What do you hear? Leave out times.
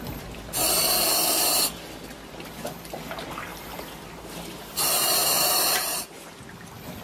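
Breathing through a respirator in a hooded rubber suit.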